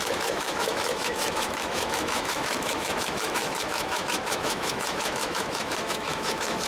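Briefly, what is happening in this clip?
Small electric-motor-driven model jaw crusher crushing coal.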